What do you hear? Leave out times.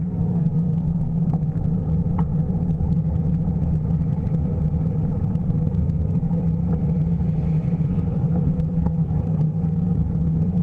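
Steady, loud wind rumble on the microphone of a bike-mounted camera while cycling along at an even pace.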